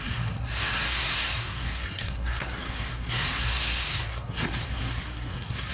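A sponge full of foamy soap and baking-soda cleaning mix being squeezed by hand. Two long, hissing swishes of suds come about two and a half seconds apart, each followed by a sharp click.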